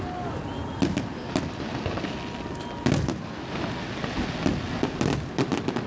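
Fireworks display: aerial shells bursting in sharp bangs, a few at a time with gaps between, then a quicker run of bangs over the last two seconds, over a steady background hiss.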